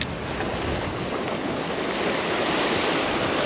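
Sea waves breaking and washing over jetty rocks, a steady rush of surf, with a brief sharp tick about a third of half a second in and another near the end.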